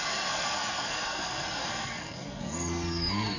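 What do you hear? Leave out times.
K-210 jet turbine in a large RC F-86 Sabre running on the ground, its high whine rising and falling with throttle.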